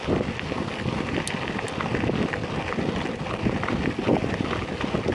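Bicycle tyres rolling over a gravel road: a steady crunching hiss full of small irregular crackles and ticks from stones under the tyres, with a couple of sharper ticks about one and a half seconds in.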